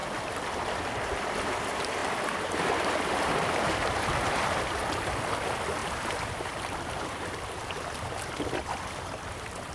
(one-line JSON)
{"title": "烏石鼻, Taiwan - Waves and rocks", "date": "2014-09-08 15:07:00", "description": "Waves and rocks, Thunder sound\nZoom H2n MS +XY", "latitude": "23.23", "longitude": "121.42", "altitude": "7", "timezone": "Asia/Taipei"}